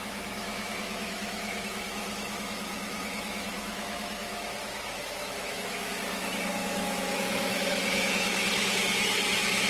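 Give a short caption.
Truck's 5.3-litre LS V8 with headers running at a steady speed.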